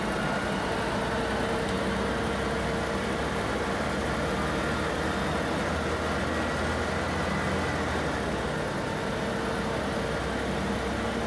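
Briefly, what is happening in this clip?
Diesel engine of a 1998 Volvo Neobus 405GZ city bus running, heard from inside the passenger cabin.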